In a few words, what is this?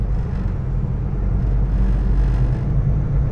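semi truck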